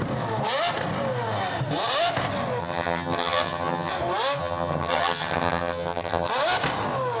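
A high-performance car engine revved hard in repeated quick blips, about once a second, its pitch climbing sharply and falling back each time. Several revs end in sharp cracks.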